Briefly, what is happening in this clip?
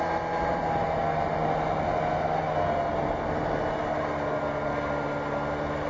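Snowmobile engine running steadily under load in deep snow.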